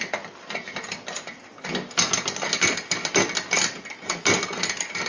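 Slide hammer on a blind-hole bearing puller worked by hand against a chainsaw crankcase: a run of irregular metallic clacks and knocks as the sliding weight strikes and rattles on its shaft. It is pulling on a bearing inner race stuck in the case, which has not yet come free.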